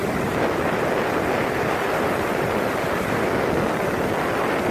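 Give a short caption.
Steady rush of ocean surf, waves breaking and whitewater washing through the shallows, with wind buffeting the microphone.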